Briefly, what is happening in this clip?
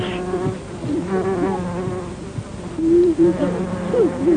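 A flying insect buzzing, its drone wavering in pitch as it moves about.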